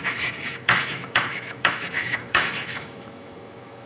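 Chalk writing on a blackboard: about five sharp taps with faint scratching between them as letters are written, stopping about three seconds in.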